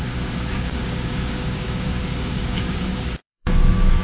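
Steady low vehicle rumble with a faint constant hum. After a brief dropout near the end, a louder, uneven rumble follows as a bus runs along the elevated busway.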